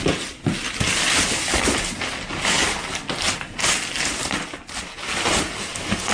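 Packaging being handled by hand: irregular bursts of crinkling and rustling, with two sharper knocks, one about one and a half seconds in and one near the end.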